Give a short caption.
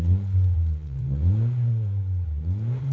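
2022 Honda Civic RS's 1.5-litre turbocharged four-cylinder engine revved in repeated blips while parked, heard through an aftermarket catback exhaust with dual tips.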